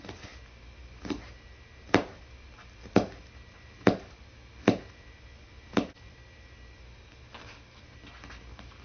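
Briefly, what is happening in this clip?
Kitchen knife chopping a yellow onion.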